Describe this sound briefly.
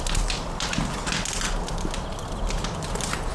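Irregular sharp clicks and scrapes as hands work thin wire around a whole raw lamb carcass on a wooden cutting board.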